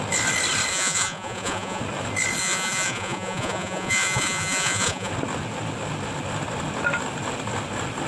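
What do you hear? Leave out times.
Table-mounted circular saw running steadily.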